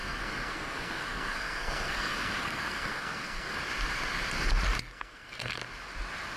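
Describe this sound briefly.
Whitewater rapids rushing steadily under a kayak, with splashes against the boat and paddle strokes.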